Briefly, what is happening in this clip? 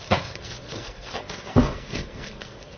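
Wet rubbing and peeling as a monkeyface prickleback eel fillet is skinned and handled by hand on a wooden cutting board, with three knocks on the board.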